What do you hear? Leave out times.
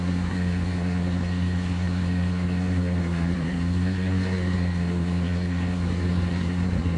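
Caterpillar excavator's diesel engine and hydraulics running hard to power a vibro hammer that is driving a steel plate pile into sand: a loud, steady deep hum.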